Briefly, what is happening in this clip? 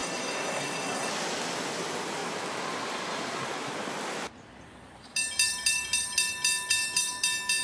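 Vehicles rushing past a railway level crossing as the boom gate rises.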